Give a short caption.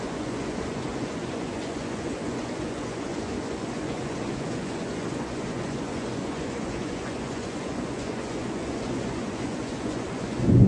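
Heavy rain pouring steadily.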